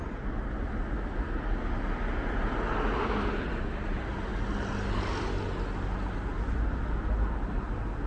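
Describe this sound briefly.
City road traffic: a steady rumble of car engines and tyres.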